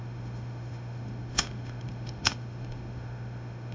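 Two sharp clicks a little under a second apart from a BIC disposable lighter being flicked, its flint wheel struck twice to light the flame.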